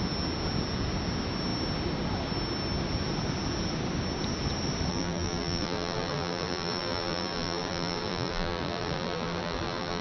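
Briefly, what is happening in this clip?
Forest stream running in a steady rush of water, with insects trilling in one unbroken high-pitched drone on top; the trill drops out and comes back at a few hard cuts.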